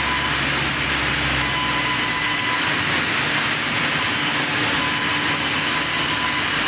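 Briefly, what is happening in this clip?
Multi-blade rip saw in a sawmill running as wood slabs are fed through it: a steady, dense hissing machine noise with a whine that comes and goes.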